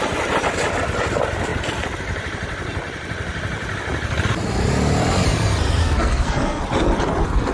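Honda CB300R's 286 cc single-cylinder engine running at low speed as the motorcycle rides across loose dirt and brakes. It gets louder about halfway through as the bike comes closer.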